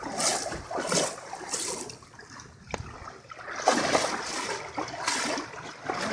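Splashing of someone wading through floodwater, one splash about every two-thirds of a second, stopping for a stretch in the middle and starting again about three and a half seconds in. Rain pattering on the water's surface underneath.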